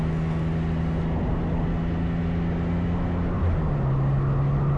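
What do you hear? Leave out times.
Motorcycle engine running under way, with wind and road rush over the bike.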